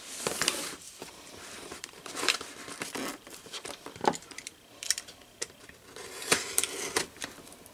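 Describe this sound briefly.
Utility knife cutting and scraping at the seal sticker on a cardboard power-supply box, with the cardboard rubbing and tapping as the box is handled. Irregular scratchy scrapes and light clicks.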